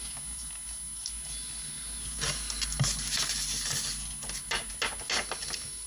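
A small plastic paint bottle and a sheet of paper being handled on a craft mat: scattered sharp clicks and taps, the loudest about halfway through and a quick cluster of them near the end.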